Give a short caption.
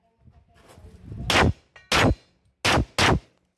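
9mm 1911 pistol fired in quick pairs and short strings of shots during a practical-shooting stage, about twenty in all.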